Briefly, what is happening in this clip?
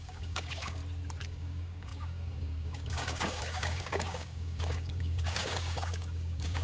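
Pond water splashing and sloshing as a cast net with fish in it is hauled up through shallow water.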